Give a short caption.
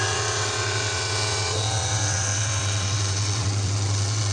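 Supore LE-520 automatic lens edger grinding the edge of a spectacle lens.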